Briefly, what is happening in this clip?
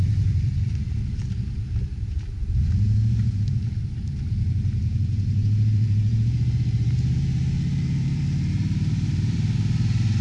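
LS1 V8-swapped Nissan Patrol 4WD crawling up a steep gravel track, its engine note rising and falling with the throttle.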